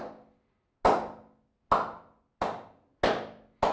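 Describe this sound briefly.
Slow hand clapping, the 'underdog' slow clap.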